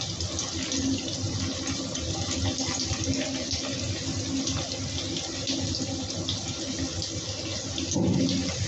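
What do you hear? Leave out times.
Paneer cubes frying in mustard oil in a kadhai: a quiet, steady sizzle with scattered small crackles and pops.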